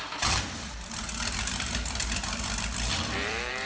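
A loud engine revs with a heavy low rumble, starting abruptly about half a second in. Near the end a pitched sound with a wavering pitch comes in.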